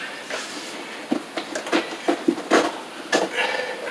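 Sheathed electrical cable being pulled through drilled holes in wooden floor joists: a run of faint, short, uneven scrapes and rustles, the strongest near the middle.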